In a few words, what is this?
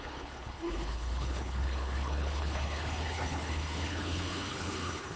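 truck engine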